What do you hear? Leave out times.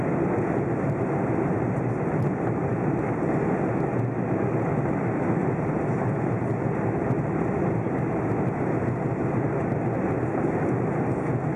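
Steady cabin noise inside an Airbus A320 taxiing: the engines running at low power under a constant rush of air, with a steady low hum.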